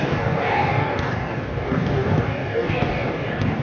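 Basketballs bouncing repeatedly on a hardwood gym floor, over a steady din of children's voices on the court.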